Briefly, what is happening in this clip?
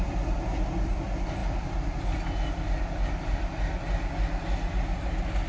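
WDM3 diesel locomotive's engine running steadily as it moves past hauling coaches, with wheels clicking over the rail joints.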